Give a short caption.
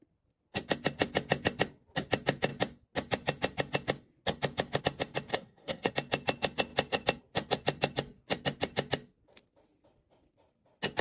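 Small hammer tapping a punch into a brass disc on a steel block, chasing a pattern.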